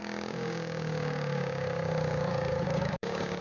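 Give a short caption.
Garden tractor engine running steadily.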